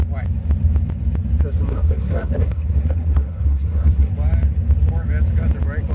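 Hot-rodded 1967 Oldsmobile convertible engine running at low cruising speed with a deep, steady exhaust rumble, heard from inside the open car. People's voices come and go over it.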